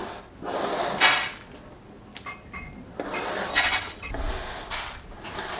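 Horse gram seeds sliding and rattling across a metal tray as they are swept by hand, in a series of swishes about a second long with short gaps between.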